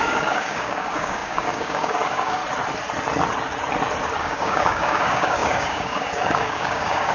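Running water splashing steadily over rocks: an even, unbroken rush.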